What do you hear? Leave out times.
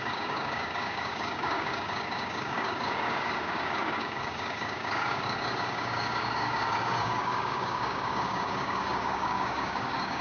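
Heavy truck's diesel engine idling steadily.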